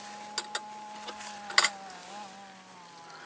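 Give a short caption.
Small electric water-circulation pump for a hot-water mat running with a steady hum of a few tones.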